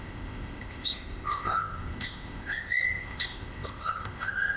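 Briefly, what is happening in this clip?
Pet parrot whistling a short tune over and over.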